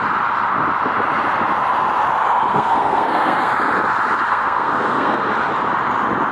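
Boeing 777's twin jet engines running at taxi power, a loud, steady rushing roar.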